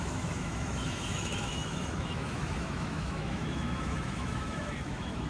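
Steady street traffic noise picked up on a phone's microphone: the even rumble and hiss of vehicles on a busy road.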